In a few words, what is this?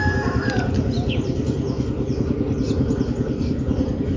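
rooster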